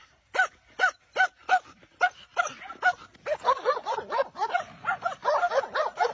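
A collie-type dog barking repeatedly in short, high-pitched barks about a third of a second apart, coming faster and running together after about three and a half seconds. Near the end a longer wavering cry that cuts off suddenly.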